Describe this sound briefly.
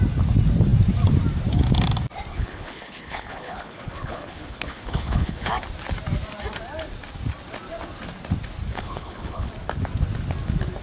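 A ridden donkey's hooves clopping on a dirt road in irregular steps at a walk.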